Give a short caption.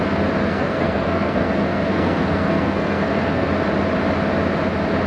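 Sightseeing boat under way, its engine running steadily: a constant low drone with a couple of steady hum tones under an even rushing noise.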